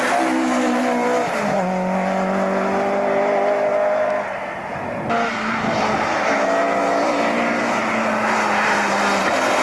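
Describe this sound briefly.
A Ford Escort Mk2 rally car at speed passes close and drives off down the stage. Its engine note rises and steps down through gear changes.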